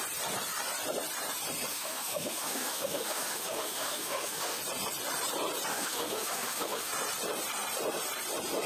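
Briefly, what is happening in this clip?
Pressure-washer jet spraying water against a car's wheels and lower body panels, a steady hiss of spray.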